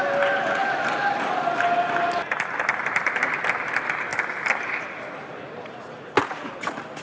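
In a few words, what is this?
table tennis ball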